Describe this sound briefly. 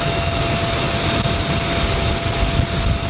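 Military helicopter in flight, heard from inside the open-doored cabin: a steady rotor and engine rumble with a high, steady turbine whine.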